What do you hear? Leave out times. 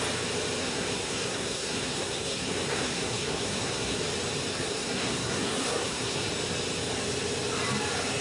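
Hurco VMX30U five-axis CNC machining centre running a machining cycle.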